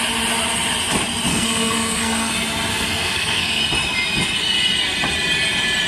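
A Trenitalia regional passenger train rolls slowly past, coming into the station. Its running gear gives a steady high metallic squeal, with a few separate clacks as the wheels cross rail joints.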